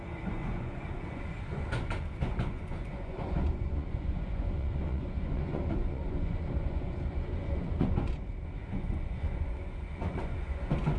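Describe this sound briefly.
Eizan Railway electric train running, heard from inside the carriage.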